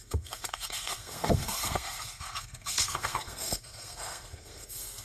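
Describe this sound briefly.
Handling of a bound paper movie script: scattered taps, scrapes and paper rustles as it is turned over and opened.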